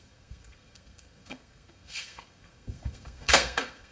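A few scattered light knocks and clicks, with one sharper, louder hit about three and a half seconds in.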